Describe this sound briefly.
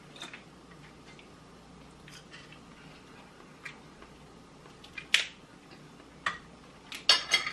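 Cooked lobster being picked apart by hand at a dinner table: scattered small clicks and crackles of shell and dishes.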